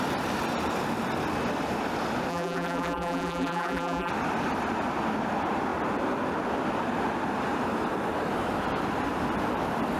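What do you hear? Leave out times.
Steady road traffic noise from cars passing on a city street.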